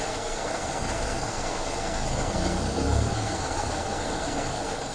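Steady low hum with a hiss over it as a wok of curry sauce simmers on the stove, the hum swelling briefly about three seconds in.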